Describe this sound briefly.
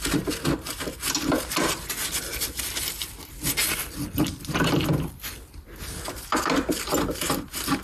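Gloved hands handling bolts and metal parts under a car: scattered clicks, knocks and rubbing.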